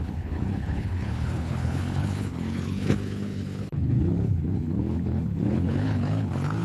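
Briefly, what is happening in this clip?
Racing quad (ATV) engines revving and passing by, the pitch rising and falling as the riders accelerate and back off, with a few abrupt jumps in the sound.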